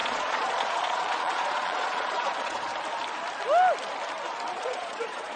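Studio audience applauding a joke, with a brief rising-and-falling whoop from someone in the crowd about three and a half seconds in; the applause slowly dies away.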